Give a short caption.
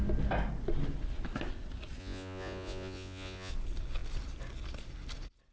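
A plastic dough scraper clicking and scraping on a silicone mat as it cuts dough.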